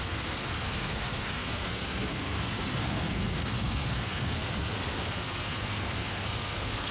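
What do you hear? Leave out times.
Heavy rain falling steadily.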